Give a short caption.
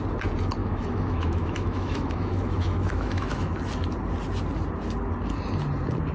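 Black nylon pouch rustling and scraping in gloved hands as compact binoculars are worked out of it.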